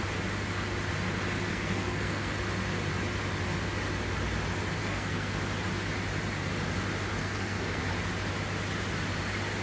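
Steady low hum with an even hiss from a running reef aquarium system: its pumps and water flow.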